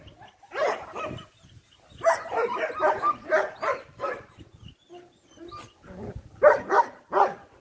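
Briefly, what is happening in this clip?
Dogs barking in quick runs of short barks.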